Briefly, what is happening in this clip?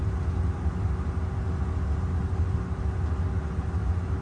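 Steady cabin noise of a CRJ-900 jet taxiing: an even low rumble from the idling engines and the rolling airframe, with a few faint steady tones above it.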